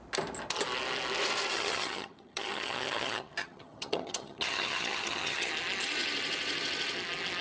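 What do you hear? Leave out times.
Cordless brushless drill working steel truck frame, drilling and threading 7/16-inch holes for mounting bolts.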